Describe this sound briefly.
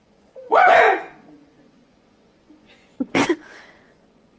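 Pembroke Welsh corgi barking.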